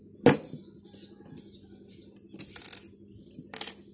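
Small metal parts of a motorcycle kick-start lever clicking and clinking as its folding pivot is fitted together with a thin metal pin by hand. One sharp click about half a second in is the loudest, followed by short runs of lighter clinks near the three-second mark and again near the end.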